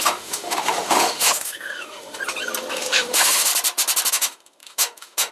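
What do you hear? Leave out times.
Scattered clicks and knocks of hands and tools working on the underside of the truck.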